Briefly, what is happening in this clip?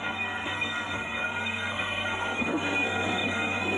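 A grade-crossing warning bell ringing in rapid, evenly spaced strokes as a diesel-hauled freight train led by CSX locomotives approaches.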